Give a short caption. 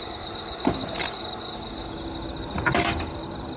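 A steady high insect trill runs throughout. Over it come scattered clicks, taps and soft knocks from handling garlic cloves, a knife and utensils on a small plate and a wooden table.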